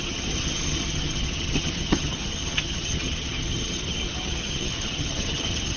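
Steady hiss and low hum as a pot of curry cooks on the stove, with two faint taps around the middle.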